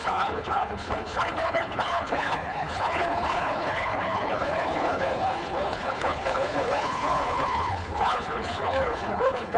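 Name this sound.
race car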